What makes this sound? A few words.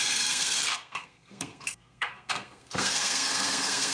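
impact driver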